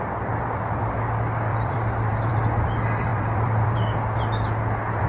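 Outdoor riverside ambience: a steady low hum over a constant noisy rush, with a few faint high bird chirps in the middle.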